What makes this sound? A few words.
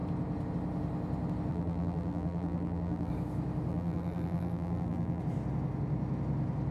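diesel railcar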